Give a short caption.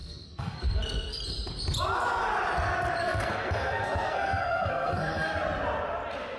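Indoor volleyball play echoing in a gymnasium: players shouting and calling out.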